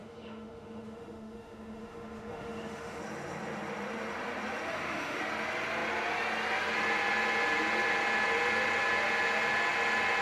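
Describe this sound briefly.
TOS FN20 milling machine running under CNC control.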